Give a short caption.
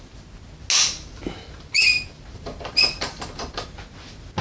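A series of sharp knocks and clicks. A few scattered ones come first, two of them with a short metallic ring.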